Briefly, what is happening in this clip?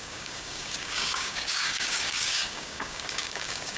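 A page of a hardcover picture book being turned by hand.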